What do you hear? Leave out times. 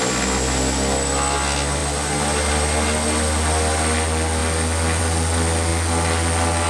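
de Havilland Canada DHC-6 Twin Otter's twin PT6A turboprop engines heard from the cockpit, spooling up as the power levers are advanced for the take-off roll.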